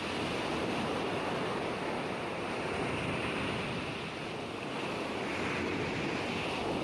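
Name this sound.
water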